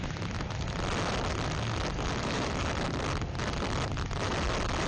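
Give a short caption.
Demolition derby cars' engines running in the arena, a steady low hum, under heavy wind noise buffeting the microphone.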